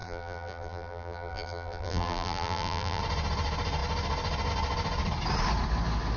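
Semi truck's engine starting and settling into a steady idling rumble that becomes fuller and louder about two seconds in, with a brief louder swell near the end.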